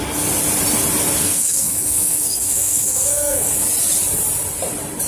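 A steady, loud hiss like escaping air that fades away about four and a half seconds in, then a short, sharp metallic clink as die-cast metal pieces are broken apart.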